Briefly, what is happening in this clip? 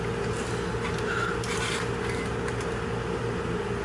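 A steady machine hum, like a fan or small motor running, with two sharp clicks and a couple of brief soft hisses.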